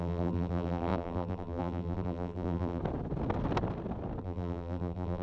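Strong wind blowing over the microphone: a loud, steady low rumble.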